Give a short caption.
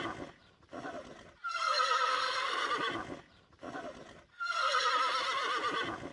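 Mare whinnying.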